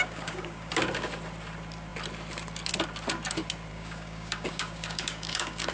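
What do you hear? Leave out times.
Ratchet strap being worked to cinch a wooden feeder to a metal fence post: a run of quick, irregular clicks.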